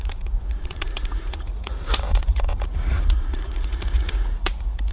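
Wood campfire crackling, with irregular sharp pops and ticks, over a steady low rumble.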